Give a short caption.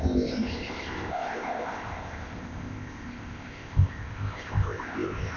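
Road traffic on a city street: motor vehicles passing.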